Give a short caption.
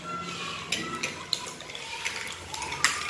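Spoons stirring thick homemade slime in small glass bowls, scraping and clinking irregularly against the glass.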